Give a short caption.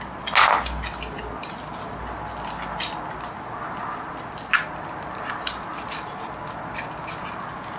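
Small clicks, taps and light scraping as the pieces of a pull-back toy plane kit are worked and pushed together by hand and with a small screwdriver.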